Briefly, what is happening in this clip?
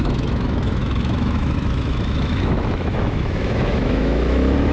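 Motorcycle riding at town speed: the engine runs under steady road and wind noise on the bike-mounted microphone.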